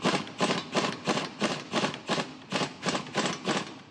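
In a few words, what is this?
ratchet wrench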